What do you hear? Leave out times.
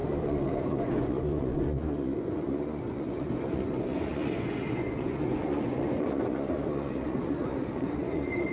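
Miniature railway train running steadily along its track, with a continuous rumble of wheels on rail heard from a passenger car riding on the train.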